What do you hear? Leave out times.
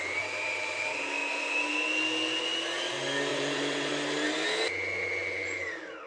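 Electric stand mixer's motor and wire whisk beating egg whites to stiff peaks.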